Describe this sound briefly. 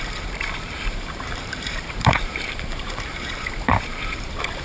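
Kayak paddle strokes in calm water, faint and steady, with a few sharp knocks scattered through.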